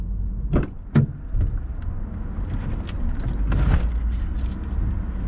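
Handling noises inside a car as an insulated delivery bag is set on the passenger seat: a few sharp knocks about half a second in, then rustling, over a steady low rumble.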